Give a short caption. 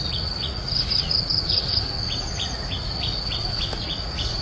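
Forest ambience of insects: a steady high-pitched drone.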